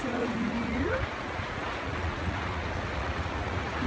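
Shallow, fast-flowing river rushing steadily over its bed. A person's short drawn-out vocal sound rises in pitch in the first second.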